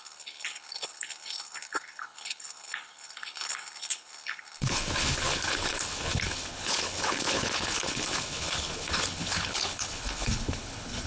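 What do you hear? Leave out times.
Kittens crunching dry kibble from ceramic bowls: a quiet, irregular run of small crunches and clicks.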